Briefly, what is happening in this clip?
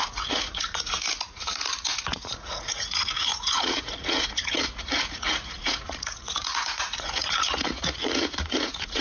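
Biting and chewing carbonated ice: a dense, unbroken run of crunches and crackles as the porous, crumbly ice breaks in the mouth.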